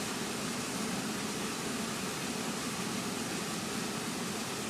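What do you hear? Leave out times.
Steady rush of water jetting from the row of quarter-inch holes in a pressurized distribution pipe and splashing down into a metal tank. All the holes are flowing, the sign that the pressure filter is catching the debris and none of the discharge holes is plugging.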